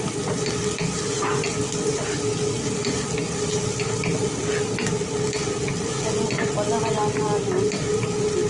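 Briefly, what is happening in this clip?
Chopped onion and green chillies sizzling in hot oil in a non-stick pot, stirred with a wooden spatula that scrapes and taps against the pan; a steady hum runs underneath.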